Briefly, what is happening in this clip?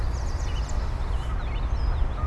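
Wind buffeting the microphone with a steady low rumble, while small birds chirp and call repeatedly in the background.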